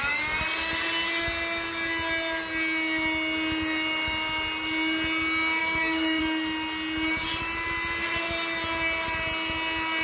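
Harbor Freight oscillating multi-tool, fitted with a sharpened old saw blade, scraping old bed-cap adhesive off a truck bed rail. It is switched on right at the start, rises briefly in pitch, then holds a steady buzzing whine.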